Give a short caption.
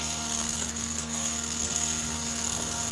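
Small 12-volt brushed DC motor from a DVD drive spinning a plastic propeller at high speed, running steadily with a whine and the whir of the blades.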